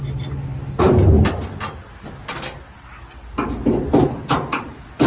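Metal licence-plate bracket being handled against the underside of a pickup's bed: scattered knocks, clicks and rubbing, with the loudest sharp knock near the end.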